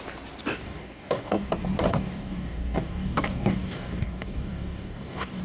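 Sharp plastic clicks and knocks, a few in quick succession, as a Mennekes Type 2 charging plug is worked into the socket of an EV charging post and its hinged socket flap knocks against it. A low steady hum runs underneath.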